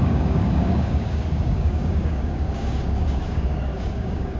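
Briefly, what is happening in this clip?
Cabin sound inside a moving MAN NG363F articulated diesel bus: steady low engine and road rumble with scattered light rattles and clicks from the interior.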